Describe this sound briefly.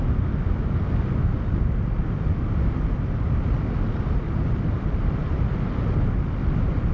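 Loud, steady rush of wind and propeller noise on the microphone of a camera riding aboard a radio-controlled model plane in flight.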